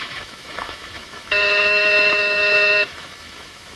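Doorbell buzzer sounding once, a steady ring of about a second and a half starting midway through: a visitor at the door.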